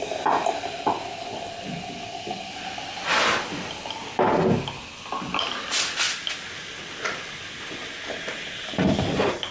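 Sprite being poured from a can into a glass jar mug: a steady fizzing hiss of carbonation, with a few sharp knocks, the loudest about four and a half seconds in.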